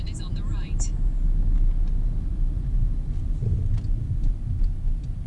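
Cabin noise of a car being driven: a steady low rumble of engine and tyres on the road, heard from inside the vehicle.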